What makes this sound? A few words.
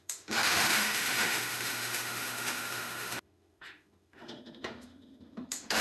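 blender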